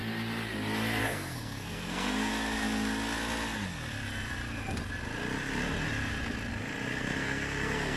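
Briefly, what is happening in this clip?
Arctic Cat 700 ATV engine revving up and down over and over as the quad is ridden through mud.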